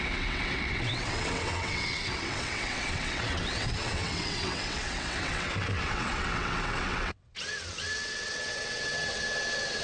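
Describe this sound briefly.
Power drills boring into 2x4 lumber, including a pocket-hole bit run through a jig.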